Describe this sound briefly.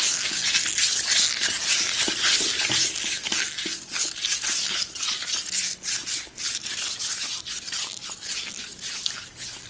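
Close-miked ASMR eating sounds: a dense, wet crackling chew.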